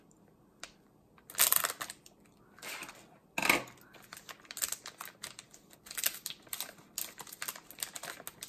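Scissors cutting across the top of a glossy wafer-cookie snack bag, then the bag crinkling as fingers pull the cut top open. A few separate snips and crackles come in the first four seconds, the loudest just before four seconds in, followed by steady small crinkling.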